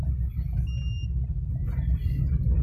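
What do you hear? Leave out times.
Steady low rumble of a car driving on a wet road, heard from inside the cabin.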